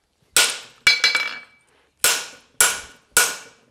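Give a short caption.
Hammer striking a handled fuller set in the groove of a steel horseshoe on the anvil, cutting the fullering crease for the nail line. About ten sharp metallic strikes, each with a brief ringing tail.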